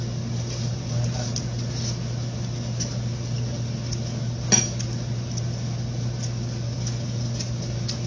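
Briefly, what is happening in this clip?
Spoon and fork clinking and scraping against a plate while eating: a few scattered sharp clinks.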